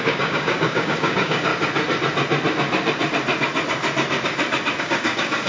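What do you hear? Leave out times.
Steam locomotive 5917 approaching under steam with a steady hiss and a rapid beat.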